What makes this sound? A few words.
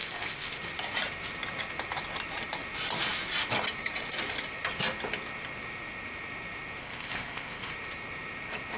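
screwdriver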